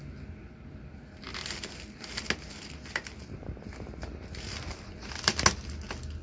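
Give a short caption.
Blue nylon cat tunnel crinkling and rustling in irregular bursts as a cat moves in and against it.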